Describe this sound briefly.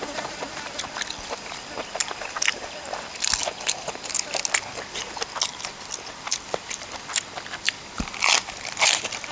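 Close-miked chewing of crunchy boiled pork intestine and raw green vegetables.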